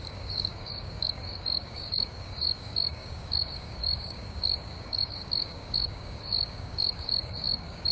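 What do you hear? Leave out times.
Cricket chirping steadily.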